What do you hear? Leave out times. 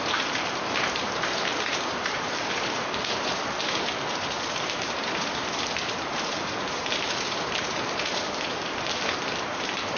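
Steady rain falling: a dense, even hiss of many small drops, with a few louder single drips now and then.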